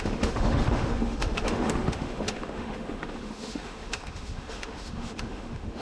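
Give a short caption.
Mountain bike riding down a rough dirt and rock trail: tyres rolling over the ground with a steady run of rattles and knocks from the bike, in surges of heavier rumble.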